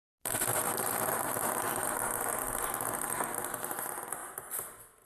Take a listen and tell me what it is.
ping pong 2
Many ping pong balls quicking on a table with reverber recorded witn a TASCAM DR-40
balls, pong